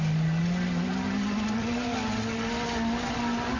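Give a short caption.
Compact rally car's engine pulling hard and rising in pitch as it accelerates away on a wet dirt course, its tyres hissing through mud and water.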